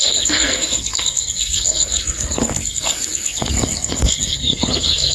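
A brood of about a hundred young Siruvidai country chicks peeping together: many quick, falling peeps overlapping without a break. Behind them runs a steady high whine, and there is one sharp click about three and a half seconds in.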